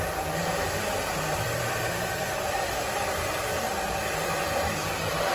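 Handheld hair dryer blowing steadily during a salon blow-dry with a round brush: a continuous rush of air with a faint motor whine.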